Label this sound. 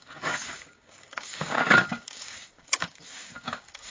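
scraping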